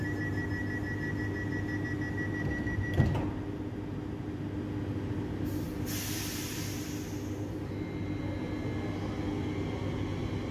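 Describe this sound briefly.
Z 50000 electric train at an underground platform.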